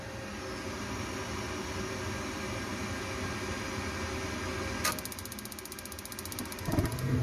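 Gas furnace starting up: the draft inducer fan runs steadily. About four and a half seconds in, the spark igniter ticks rapidly, about a dozen clicks a second, for about two seconds. Near the end the propane burners light with a low whoosh, and the flame's rumble carries on louder.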